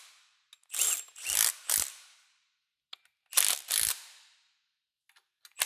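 Milwaukee Fuel cordless impact wrench run in several short bursts, driving bolts through an engine stand's mounting head into the back of a Ford V8 block.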